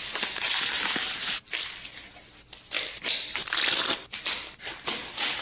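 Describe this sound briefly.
Wet, messy squelching and crackling of food and oil being smeared and mashed by hand, in noisy spells with short pauses.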